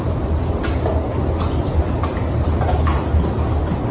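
A pit bull at its bowl, chewing and licking its lips: a few sharp clicks, roughly one a second, over a low steady hum.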